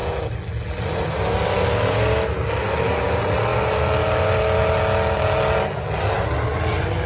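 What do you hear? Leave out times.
Several full-size demolition derby cars' engines revving up and down at once, with sharp knocks now and then as the cars ram each other.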